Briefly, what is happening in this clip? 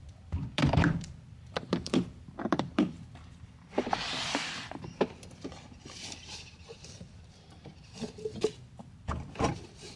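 Gear being handled and set down.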